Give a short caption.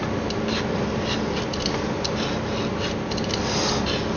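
Metal vegetable peeler scraping the skin off a pear in short, repeated faint strokes, with a low steady hum underneath.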